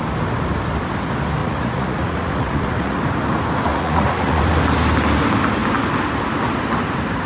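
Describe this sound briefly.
Street traffic noise, a steady hum of road vehicles.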